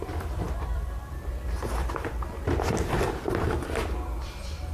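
A cardboard toy box being handled and turned over in the hands: soft rustles and scrapes, with a few sharper taps and clicks in the middle, over a low steady hum.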